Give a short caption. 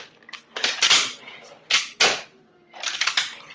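Handboard clacking on a ramp or ledge as tricks are tried: a series of sharp clacks from the board's tail popping and its wheels and deck slapping down, in small clusters with short bits of rolling between.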